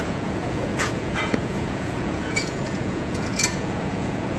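Steady gym background noise with four short metallic clinks and knocks of equipment spread over a few seconds.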